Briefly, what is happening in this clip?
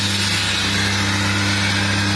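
Belt grinder running with a steady hum, while a steel shashka blade is ground against the abrasive belt in two long passes, each a loud hiss.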